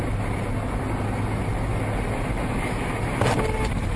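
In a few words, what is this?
car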